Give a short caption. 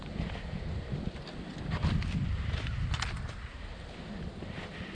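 Wind buffeting the microphone with a steady low rumble, over footsteps crunching through dry leaves and patchy snow as someone walks up a wooded slope.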